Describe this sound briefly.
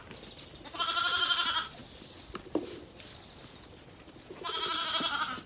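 Zwartbles lambs bleating.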